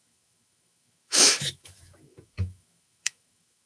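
A short, audible breath, a soft low bump a second later, then a single sharp click near the end.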